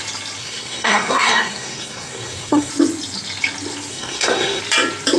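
Sliced onions sizzling in hot oil in a metal pot, while a spoon stirs them and scrapes and knocks against the pot several times. The loudest scrapes come about a second in. The onions are at the start of frying, on their way to being browned.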